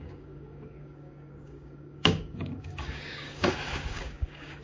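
Sharp clicks from handling a newly installed over-the-range microwave, two of them about a second and a half apart with a brief rustle around them, then a soft low knock, over a faint steady hum.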